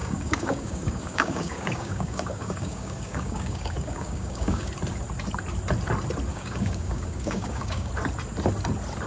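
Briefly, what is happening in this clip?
Small wavelets lapping at a lake's edge in many irregular little splashes and ticks, over a low wind rumble on the microphone.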